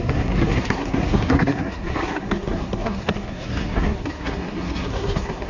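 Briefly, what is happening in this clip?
Mountain bike riding a wet, muddy trail: tyres rolling and splashing through mud, with the bike rattling and clattering over rough ground in many quick knocks. Wind buffets the microphone.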